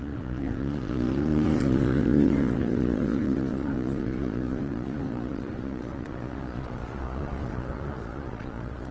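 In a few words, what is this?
vehicle engine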